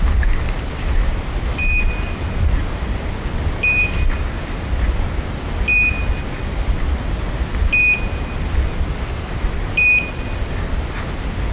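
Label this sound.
beeper collar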